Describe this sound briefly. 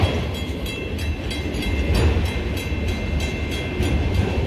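Freight train of autorack cars rolling past very slowly: a steady low rumble of wheels on rail.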